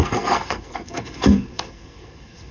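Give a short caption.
Small glass whisky bottles handled in a cardboard gift box: a brief scraping rustle.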